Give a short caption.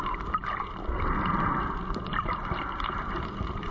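Underwater ambience recorded by a camera below the surface over a coral reef: a steady muffled wash of gurgling water with a low rumble and scattered short clicks.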